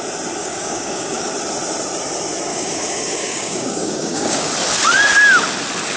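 Surf washing up on a sandy beach: a steady rush of water that swells about five seconds in as a wave washes in. A short, high, rising-and-falling cry sounds as the wave arrives.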